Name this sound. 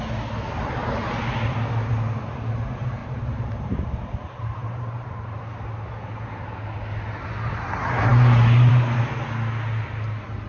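car engine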